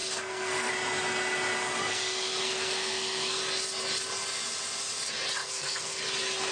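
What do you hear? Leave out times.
Bush VCS35B15K0D-70 bagless cylinder vacuum cleaner running, with a steady motor whine over rushing air.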